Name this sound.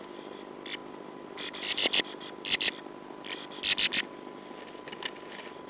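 sand martin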